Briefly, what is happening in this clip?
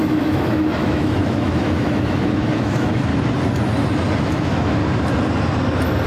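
BNSF double-stack intermodal freight train passing close by: a steady rumble of steel wheels on rail with rhythmic clicking over the rail joints and a few brief high wheel squeals.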